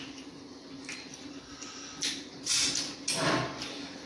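Mukbang eating sounds: mouth smacks and chewing as fufu with vegetable soup is eaten by hand, with two sharp smacks a little past the middle, the second the loudest.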